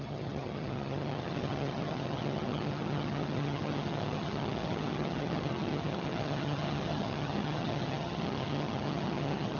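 Steady rush of surf breaking on a rocky, boulder-strewn shore, mixed with wind; it dips briefly just after the start and builds back.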